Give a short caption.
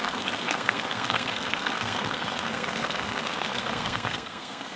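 Iguana stew of meat and vegetables sizzling in a disco (plough-disc pan) over a charcoal fire: a dense, steady crackle of many small pops.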